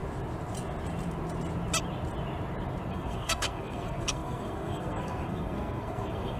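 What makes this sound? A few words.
finch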